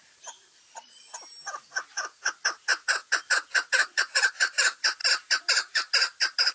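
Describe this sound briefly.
Chukar partridge (lal keklik) calling from its cage.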